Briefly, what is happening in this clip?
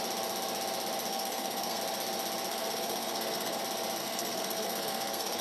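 Film projector running with a steady mechanical whir.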